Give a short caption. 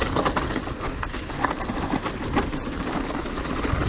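Specialized Kenevo SL S-Works e-mountain bike descending a dirt trail: a steady rush of tyres rolling over dirt and leaves, broken by frequent knocks and rattles from the bike over bumps, louder in a couple of faster stretches.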